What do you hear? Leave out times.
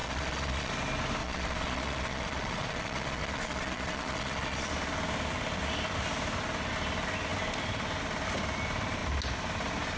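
Cordless drill driving the short screws of a carpet extractor's pump clamp. Its high motor whine comes in three short runs, over a steady low rumble.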